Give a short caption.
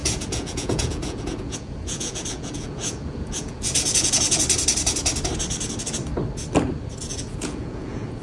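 Felt-tip marker strokes on paper: a soft, scratchy rubbing repeated as the marker fills a dark area with gray.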